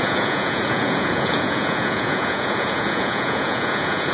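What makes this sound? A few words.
rain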